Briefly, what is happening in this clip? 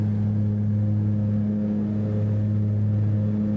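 Propeller plane's engines at takeoff power, heard from inside the cabin.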